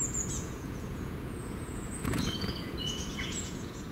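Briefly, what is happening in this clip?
Woodland birds calling and chirping.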